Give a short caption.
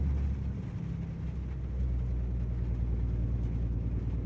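Scania 540S truck's 13-litre inline-six diesel engine pulling uphill in Power Mode, heard from inside the cab: a steady deep drone whose pitch and strength shift in steps several times.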